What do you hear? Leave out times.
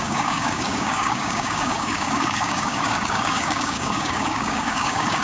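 Stream water rushing over rocks: a steady, unbroken rush of water with no pauses.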